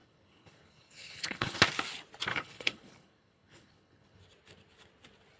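A sheet of paper rustling and crackling as it is turned over, for about two seconds starting about a second in, with a few sharp crinkles; then only faint light ticks.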